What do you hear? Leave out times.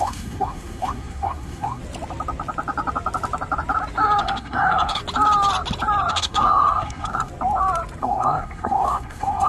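White-breasted waterhen calling.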